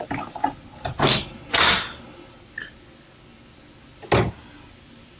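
Dorm room door being opened: a run of sharp knocks and rattles, then a single sharp latch click about four seconds in as the lever handle is worked.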